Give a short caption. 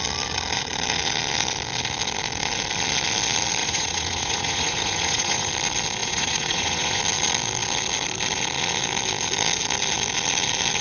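Sanjoe NBC 500 MIG welder's arc burning steadily along a continuous bead, a constant crackling hiss. The welder is in 4T (latching) mode, so the arc keeps going with the gun trigger released.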